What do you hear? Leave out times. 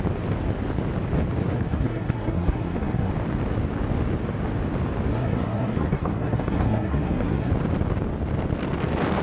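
Wind buffeting the microphone of a motorcycle riding at road speed, with the bike's engine running steadily underneath.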